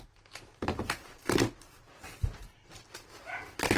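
Cardboard shipping box being opened by hand: a few short, sharp tearing and scraping noises, the loudest about one and a half seconds in and again near the end, with rustling of packing in between.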